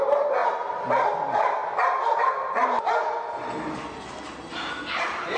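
Dogs barking: a pit bull and Rottweilers. The barks come about every half second for the first three seconds, ease off, then return about five seconds in.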